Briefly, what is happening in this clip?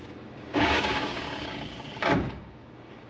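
Starter cranking a 1953 Chevrolet truck's straight-six engine, valve cover off, in short spells. It spins over very fast, the sign of low compression, which the mechanics suspect comes from a bad cylinder, worn rings or valves held open by pumped-up lifters.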